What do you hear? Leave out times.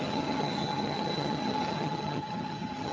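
ODEG Stadler KISS double-deck electric train running along the platform.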